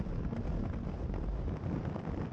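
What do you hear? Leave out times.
2000 Sea-Doo GS personal watercraft's two-stroke engine running at a steady pitch over the rush of wind and water.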